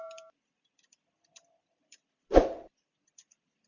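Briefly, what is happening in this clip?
Steel hand tools clinking against an engine's timing gears and bolts.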